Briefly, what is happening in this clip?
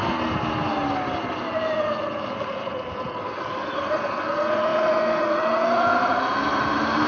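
Sur-Ron X electric dirt bike's motor whining as it rides, over a steady rush of wind and tyre noise.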